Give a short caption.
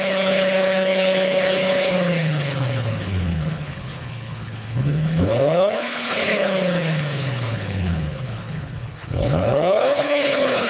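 Infiniti G37 coupe's 3.7-litre V6 free-revved while parked, heard at the tailpipes through a Tanabe Medalion Touring exhaust. Six revs, each rising and falling in pitch.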